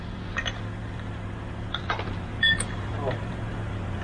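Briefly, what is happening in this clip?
Steady low hum, with a few faint clinks and knocks of scrap and debris being handled, some of them ringing briefly like metal.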